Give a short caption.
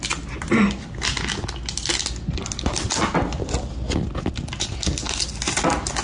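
Foil wrapper of a Pokémon TCG booster pack being torn open and crinkled in the hands.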